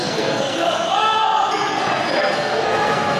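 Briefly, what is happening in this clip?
Basketball game in a gym: a basketball bouncing on the hardwood court amid indistinct shouts from players and spectators, echoing in the large hall.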